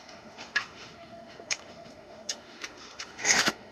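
Close-up mouth sounds of eating by hand: a few short crisp clicks of chewing, then one loud crunch near the end as he bites into a raw onion.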